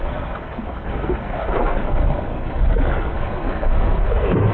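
Sea water lapping and sloshing against shoreline rocks, with a few short splashes, about two, three and four and a half seconds in, over a low rumble of wind on the microphone.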